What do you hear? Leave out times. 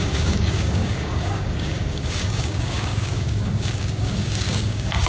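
Soft rubbing and scraping of a dye brush worked through goat hair by a plastic-gloved hand.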